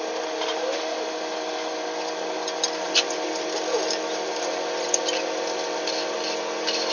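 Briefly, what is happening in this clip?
Small clicks and taps of parts and hand tools being handled during a power-tool repair, over a steady hum.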